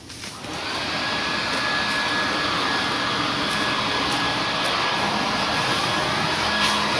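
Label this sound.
leaf blower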